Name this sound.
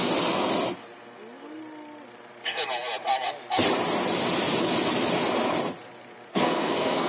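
balloon burner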